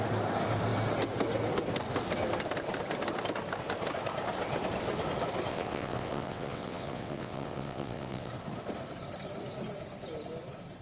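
A 15-inch gauge steam locomotive running past at close range, its wheels clicking over rail joints and pointwork. The sound fades steadily in the second half as it draws away.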